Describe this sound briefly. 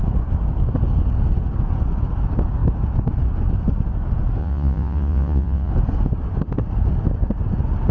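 Car driving at highway speed: a steady low road and tyre rumble, with small knocks from the road surface throughout.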